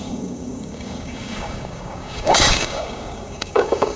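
A golf driver swung at a teed ball: a brief swish rising into one sharp crack of clubface on ball about two and a half seconds in, followed by two faint ticks about a second later.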